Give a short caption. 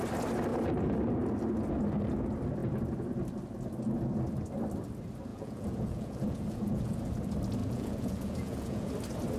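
Heavy rain pouring with a continuous low rumble of thunder.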